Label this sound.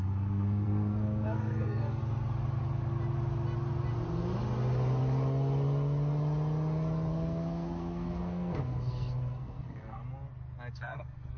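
car engine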